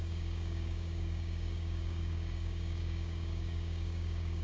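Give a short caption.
Steady drone of a Piper PA28-161 Warrior's four-cylinder Lycoming O-320 engine and propeller in flight, heard from inside the cabin: a constant low hum with no change in pitch or power.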